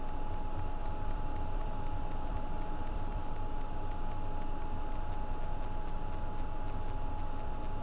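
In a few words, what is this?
hum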